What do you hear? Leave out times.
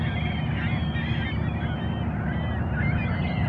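A large flock of geese on a lake calling all at once: many overlapping short calls blending into a dense, continuous chorus that grows gradually louder.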